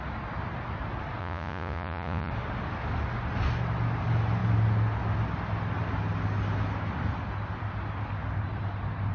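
Outdoor road-traffic noise, with a vehicle's low engine rumble swelling about halfway through and then easing off.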